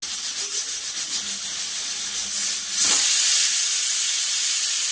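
Aluminium pressure cooker letting off steam through its weighted whistle valve: a pulsing hiss that surges louder about two and a half seconds in, then hisses steadily. This is the cooker's first whistle, the sign it has come up to pressure.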